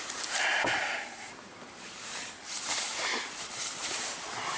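Puffy sleeping bags and pillows rustling as they are shifted and handled right at the microphone, an uneven crinkly rustle with a few soft knocks.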